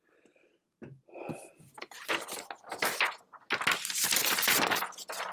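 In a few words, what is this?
paper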